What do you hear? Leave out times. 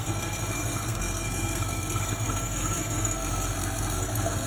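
1987 Ford Mustang GT's 5.0-litre V8 idling steadily, with a rattle the owner hears coming from the top of the engine.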